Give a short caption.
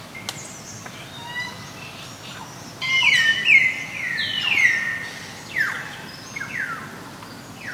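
Birds calling.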